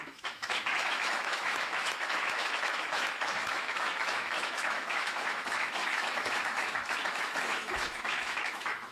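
Audience applauding, many hands clapping at once; it builds up just after the start and dies away near the end.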